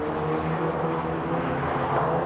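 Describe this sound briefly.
Several sports cars' engines and exhausts passing one after another through a racing-circuit corner, revving up and down as they brake and accelerate out of the turn.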